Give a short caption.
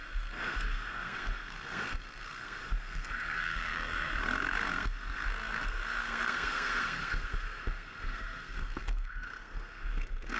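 Motocross dirt bike engine racing on a dirt track, its revs rising and falling over and over as the rider accelerates and backs off. A steady low wind rumble runs under it on the helmet-mounted camera.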